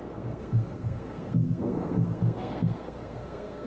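Bare feet thudding and stamping on a hardwood gym floor during a karate kata: a quick run of five or six low thuds in the middle, over a steady low hum.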